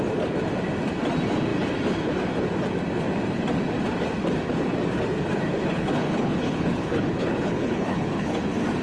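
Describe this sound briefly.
Covered hopper cars of a freight grain train rolling past close by: the steady, loud rumble of steel wheels on rail.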